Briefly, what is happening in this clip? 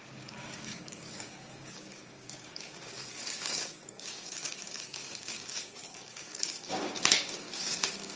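Thin clear plastic wrapping crinkling and rustling as it is handled around a keyboard.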